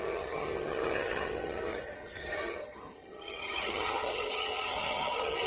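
Electric coconut grater running, its spinning serrated head scraping the flesh out of a coconut half pressed against it. The grinding eases around the middle and picks up again.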